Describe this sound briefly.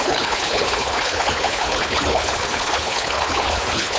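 Shallow creek water running and babbling steadily over stones in a riffle.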